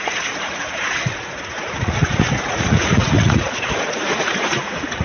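Wind buffeting the microphone over the sea washing against shoreline rocks. A stronger spell of low rumbling wind begins about two seconds in and lasts over a second.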